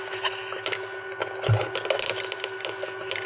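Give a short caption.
Hands working a leather wrap with thin lacing cord: many short scratchy rustles and clicks as the cord is drawn through and around the leather, with a few soft knocks of the wooden stick against the work surface.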